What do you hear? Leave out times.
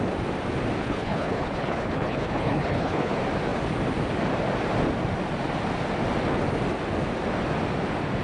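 Steady rush of wind noise from air streaming over the microphone of a HawKeye Firefly Q6 action camera on the nose of an unpowered Breta Models Starlite slope glider in flight. It swells and eases slightly but never stops.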